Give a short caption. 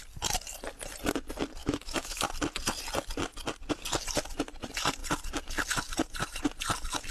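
Close-miked biting and chewing of clear ice cubes: a dense, continuous run of crunching and crackling as the ice breaks between the teeth.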